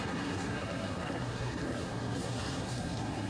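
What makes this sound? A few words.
applause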